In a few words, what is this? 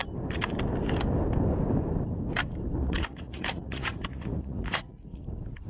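wind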